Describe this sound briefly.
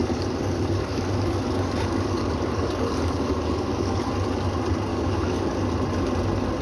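Steady drone of workshop machinery running.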